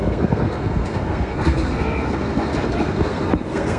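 Busy city street ambience: indistinct chatter from a crowd of pedestrians over the steady noise of traffic, with scattered small knocks and footsteps.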